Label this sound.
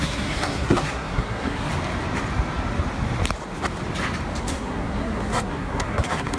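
ambient noise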